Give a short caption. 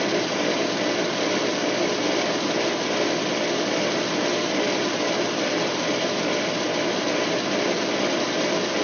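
Laser engraving machine running while it etches a design: a steady, low mechanical hum without pauses.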